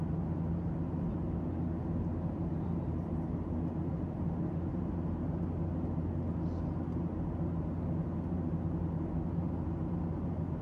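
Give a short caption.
Steady cabin drone of a Boeing 737-700 at cruise, heard inside the cabin: the CFM56-7B turbofans and the rush of air over the fuselage, a constant roar with a low hum beneath it.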